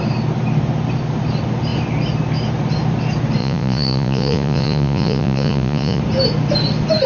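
A dog whining, short high whimpers repeating two or three times a second, with louder yelping cries near the end, over a steady low hum.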